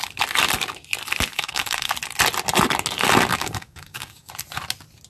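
Wrapper of a Topps baseball card pack crinkling and tearing as it is torn open by hand, loudest about three and a half seconds in, then a few light clicks as the cards are handled.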